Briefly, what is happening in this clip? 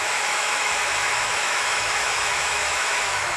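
Hand-held electric drill running steadily at full speed on power from an 800 W high-frequency inverter.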